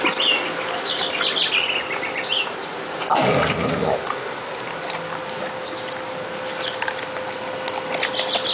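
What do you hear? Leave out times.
A dog eating dry kibble from a plastic bowl, with small birds chirping in the background and a faint steady hum.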